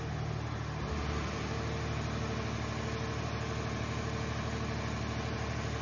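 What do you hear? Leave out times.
Hydraulic scrap car shell baler running steadily through a pressing cycle, its lid and compression rams moving.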